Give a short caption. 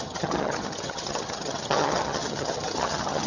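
Weco Laser fountain-battery firework burning: a steady hiss of spraying sparks, thick with fast crackling.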